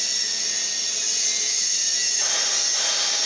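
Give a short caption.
Loud, steady industrial machine noise.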